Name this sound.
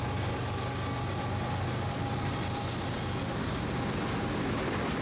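freight train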